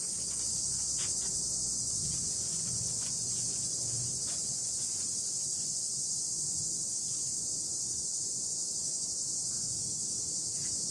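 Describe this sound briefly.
A steady, unbroken high-pitched chorus of insects, with a few faint ticks scattered through it.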